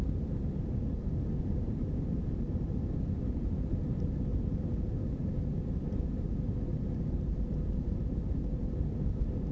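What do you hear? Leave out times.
Airbus A320-200 heard from inside the cabin on its takeoff roll and initial climb: the jet engines at takeoff thrust and the airframe and wheels rumbling make a loud, steady noise, with a steady mid-pitched hum running through it.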